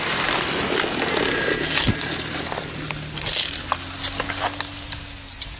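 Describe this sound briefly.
SUV on snow tracks driving through snow: a steady low engine hum, with scattered crackles and clicks from the tracks working through the snow.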